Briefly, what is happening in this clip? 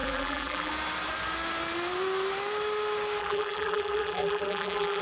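A 3660 1400KV brushless motor on 6S driving the 3D-printed Super Sprint RC jet-boat pump on a thrust-test stand. The whine of motor and impeller climbs steadily in pitch as the throttle is opened.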